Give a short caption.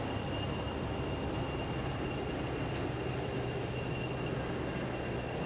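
English Electric Class 40 diesel locomotive idling close by: the steady run of its 16-cylinder engine with the constant high turbocharger whistle the class is known for.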